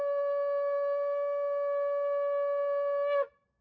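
Shofar blown in one long, steady held note with a bright, reedy tone, ending abruptly about three and a half seconds in.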